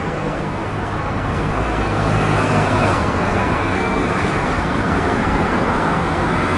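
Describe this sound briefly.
Street traffic passing, a continuous noise of vehicles.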